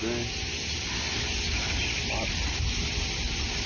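Outdoor background with no distinct event: a steady high hiss over a faint low rumble.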